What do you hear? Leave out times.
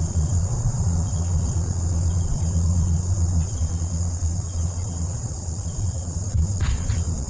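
Steady, high-pitched insect chorus, typical of crickets, over a low rumble.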